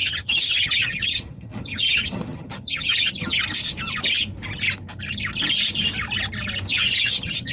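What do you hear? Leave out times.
Budgerigars chirping and chattering without a break, a dense stream of quick, bright calls.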